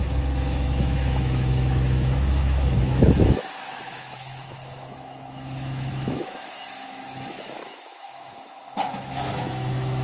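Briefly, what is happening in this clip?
Komatsu PC26 MR-3 mini excavator's three-cylinder Komatsu diesel engine running while the boom, arm and bucket are worked and the house slews. The engine note swells and drops back several times with the hydraulic load.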